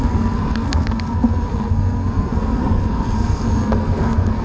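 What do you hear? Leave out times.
Steady wind rumble on a bike-mounted camera's microphone, mixed with tyre hiss on wet pavement, as a bicycle rolls at about 20–25 mph through rain. A few scattered sharp ticks sound over it.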